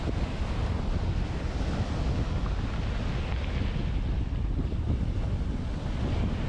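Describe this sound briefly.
Small ocean waves breaking and washing up over a pebble beach, the surf swelling and easing, with wind buffeting the microphone as a steady low rumble underneath.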